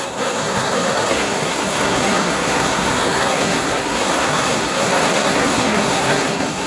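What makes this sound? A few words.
torch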